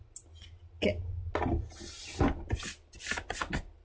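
A graphite pencil being sharpened: a run of irregular scraping strokes of blade or abrasive on wood and graphite, starting about a second in and stopping shortly before the end.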